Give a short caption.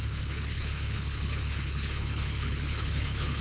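Engine of an older John Deere tractor running steadily as it drives toward the microphone pulling a mounted fertiliser spreader, growing louder throughout.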